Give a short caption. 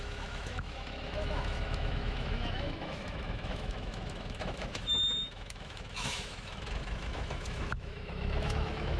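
Diesel engine of a Thaco truck running under load as it crawls over steep dirt ground, heavily overloaded with acacia logs; a steady low engine drone that swells in places.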